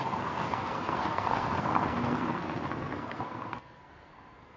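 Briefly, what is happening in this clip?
SEAT Mii city car driving by on a paved street: engine and tyre noise over street ambience.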